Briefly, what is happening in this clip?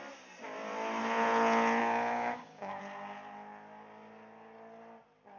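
Several rally cars driven hard on special stages, engines revving at high throttle with the pitch climbing and dropping through gear changes and passes.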